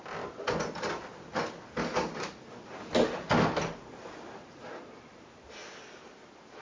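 A closet door being opened and knocked about as people push out through it: a run of knocks and bumps, the loudest two close together about three seconds in, then quieter rustling and shuffling.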